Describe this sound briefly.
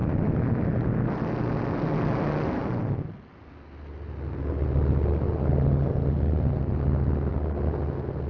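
Propeller engines of a twin-engine bomber, loud as the plane dives past.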